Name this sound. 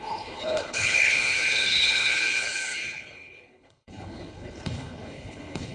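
scoreboard buzzer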